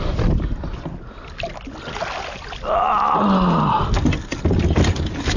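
A fish being lifted aboard a plastic fishing kayak: a long, loud strained groan about two and a half seconds in, then a run of sharp knocks and thumps against the hull.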